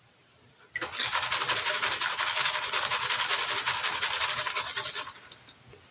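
Paydirt being shaken in a plastic gold pan held down in a tub of water: a fast, rhythmic swishing of water and gravel. It starts about half a second in and fades out near the end.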